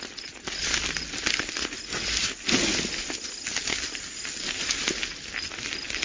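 Dung beetle sounds: irregular small clicks and scratchy crackling over a steady hiss.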